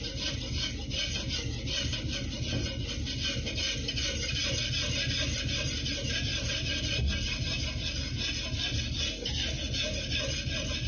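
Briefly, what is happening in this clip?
Carbon-steel Shirogami #2 gyuto blade stroked back and forth on a wet Japanese whetstone.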